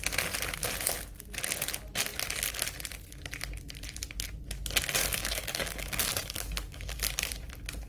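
A plastic potato-chip bag crinkling and crackling as it is handled and its top is folded over, with one sharper crackle near the end.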